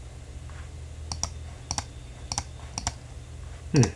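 Sharp clicks from a computer in use, several in quick pairs, over a steady low hum. About four seconds in comes a short, low sound that falls in pitch, the loudest moment.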